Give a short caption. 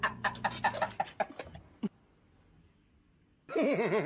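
Laughter.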